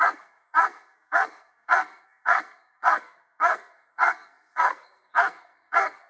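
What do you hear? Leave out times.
German Shepherd Dog barking continuously at a blind.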